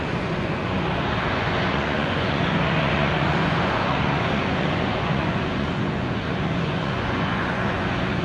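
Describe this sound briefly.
Antonov An-70's four Progress D-27 propfan engines running as the aircraft taxis, their counter-rotating propellers (eight blades in front, six behind) giving a steady low hum under a rushing noise.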